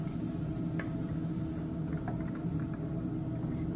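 Onions and mushrooms sizzling in a sauté pan over a gas burner, over a steady low hum, with a single light click about a second in.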